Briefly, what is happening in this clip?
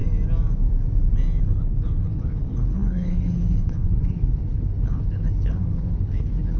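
Steady low rumble of road and engine noise inside a moving car's cabin, with voices heard now and then over it.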